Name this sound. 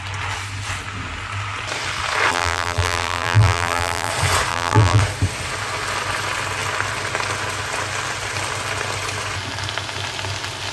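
stir-frying wok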